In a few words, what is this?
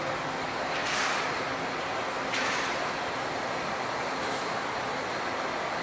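bus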